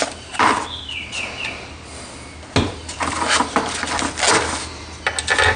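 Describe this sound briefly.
Irregular light clinks, clicks and knocks of metal engine parts being handled: the cast crankcase cover of a Kawasaki four-stroke engine being seated on the block, with its bolts set in and started by hand.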